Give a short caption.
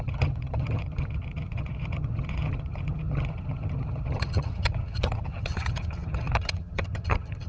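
Small motorbike engine running steadily while riding over a rough dirt track, with frequent knocks and rattles from the jolts.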